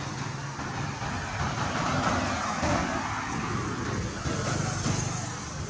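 Road traffic: a motor vehicle's engine running, with a swell of engine and road noise about two seconds in as it passes.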